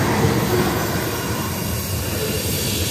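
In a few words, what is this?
freight train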